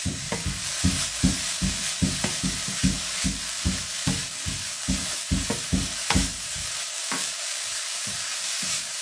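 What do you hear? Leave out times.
Vegetables (shredded carrot, sliced leeks and beans) frying in oil in a non-stick pan, sizzling steadily.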